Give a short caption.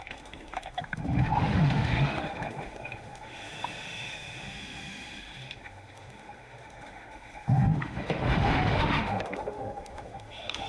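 A scuba diver breathing through a regulator underwater: a quiet hiss on each inhale.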